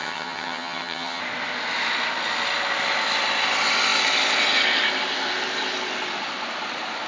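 City street traffic at an intersection, with a passing vehicle swelling to a peak about three and a half to four and a half seconds in and then fading.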